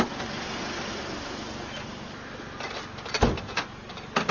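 Metal clanks and knocks as a food truck's stainless steel panels and fittings are handled while it is set up: a sharp click at the start, a heavy knock a little past the middle, then two quick clacks near the end, over steady street noise.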